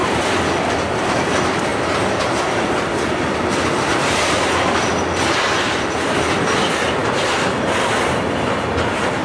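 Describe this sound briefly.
Freight train of bogie gas tank wagons rolling past, wheels clattering rhythmically over the rail joints.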